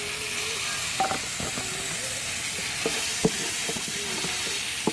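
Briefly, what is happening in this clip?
A large aluminium pot of stew boiling hard over a wood fire, giving a steady loud hiss, while a long spoon stirs it and clinks and scrapes against the pot in scattered knocks.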